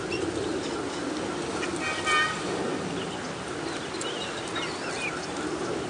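Rural outdoor ambience with birds chirping faintly here and there, and a brief horn-like toot about two seconds in.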